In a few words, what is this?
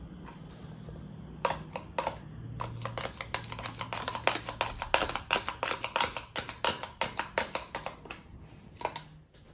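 paint cup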